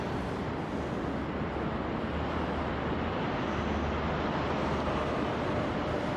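JR Kyushu 811 series electric train approaching on the line, a steady rumble growing a little louder as it nears, with a faint hum coming in about halfway through.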